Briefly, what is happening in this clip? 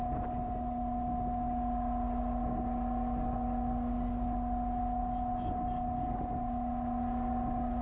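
A ship's machinery runs with a steady drone, a constant low hum and a higher hum held throughout, over a rough rumble of wind buffeting the microphone.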